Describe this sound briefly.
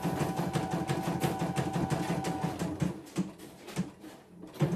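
Computerized embroidery machine stitching a design: fast, even needle strokes over a steady motor whine, running without trouble on its final test after a repair for rough, grinding rotation.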